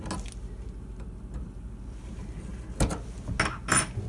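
Small metallic clicks of the faucet repair kit's spanner tool catching and turning on the single-handle kitchen faucet's retaining nut: one faint click near the start, then three sharp clicks about three to four seconds in, the last the loudest.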